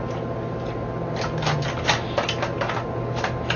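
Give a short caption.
Light clicks and taps of makeup brushes being picked out of a brush holder, their handles knocking against each other and the pot, scattered irregularly over a steady low hum.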